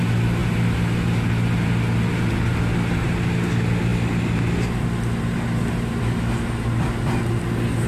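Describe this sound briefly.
Steady low hum of an electric train.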